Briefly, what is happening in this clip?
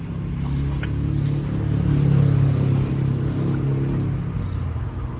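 Street ambience.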